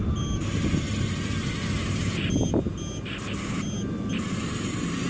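Double E E579 RC toy bulldozer driving and pushing dirt: a steady motor hum, with short high beeps repeating in a pattern and a brief sharp whine about halfway through.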